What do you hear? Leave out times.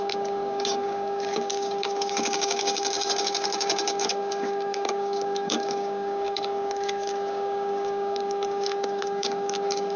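Kitchen knife chopping vegetables on a plastic cutting board: scattered single knocks.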